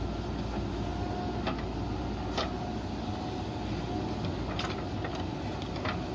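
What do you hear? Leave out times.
JCB backhoe loader running steadily under load while its backhoe digs soil, with a steady whine that comes and goes and a few sharp knocks scattered through.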